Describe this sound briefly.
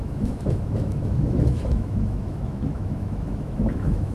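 Electric suburban train running, heard from on board: a steady low rumble with a constant electrical hum underneath.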